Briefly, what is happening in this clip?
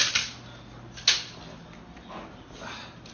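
A Belgian Malinois gripping and tugging on a trainer's padded bite suit: rustling and scuffling of the suit and paws on rubber matting, with three loud, sharp bursts of noise at uneven intervals.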